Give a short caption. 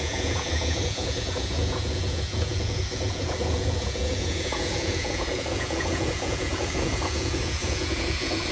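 Bambu Lab A1 3D printer running a print: a steady hissing whir with a low hum underneath.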